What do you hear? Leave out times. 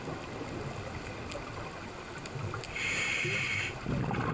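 Scuba diver breathing through a regulator.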